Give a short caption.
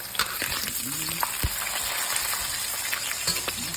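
Bacon, a sausage patty and a hash brown frying in hot oil in a pan: a steady sizzle with constant crackling pops.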